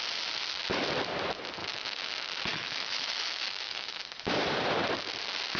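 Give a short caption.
Fireworks going off: continuous crackling from bursting crackle stars.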